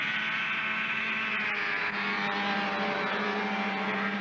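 Snowmobile engine running steadily at speed, holding one even pitch with a small shift about two seconds in.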